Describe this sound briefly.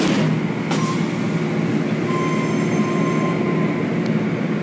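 Automatic tunnel car wash heard from inside the car: a steady rumble of water spray and wash machinery against the body and windshield.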